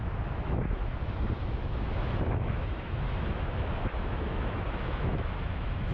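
Whitewater rapids rushing and churning around a kayak, a steady loud roar of water with heavy low rumble from wind and water buffeting the microphone.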